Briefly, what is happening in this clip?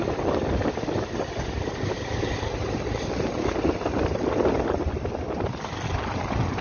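Motorcycle riding along the road: engine running under the steady rush of wind on the microphone, the noise swelling and easing with speed.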